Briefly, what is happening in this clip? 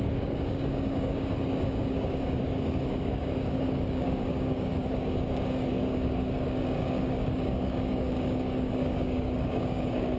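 Onboard sound of a Spacewalker model plane in flight: the motor and propeller drone at one steady pitch under a loud rush of wind over the camera.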